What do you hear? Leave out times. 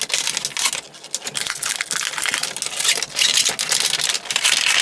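Thin clear plastic front sheet being peeled by hand off a semi-flexible solar panel: a dense run of small crackles as the film pulls away from the cells.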